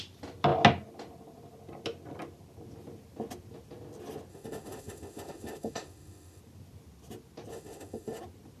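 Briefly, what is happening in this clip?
Felt-tip markers writing and ticking on a paper chart: faint, irregular scratchy strokes and small clicks.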